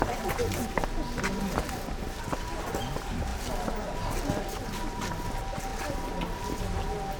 hokokuji temple, bamboo forest, kamakura, japan - diving through deep greenish blue